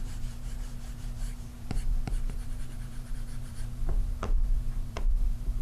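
Apple Pencil tip stroking and tapping on an iPad Pro's glass screen while drawing, with a few sharp taps about one and a half seconds in and again around three and a half to four and a half seconds in.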